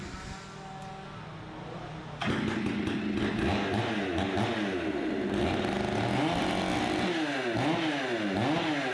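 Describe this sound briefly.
Stihl 084, a big two-stroke chainsaw fitted with a noisy 'bark box' muffler, being started.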